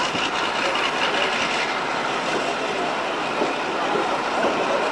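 Western-class and Warship-class diesel-hydraulic locomotives standing with their Maybach engines idling: a steady, even engine noise with no sudden events.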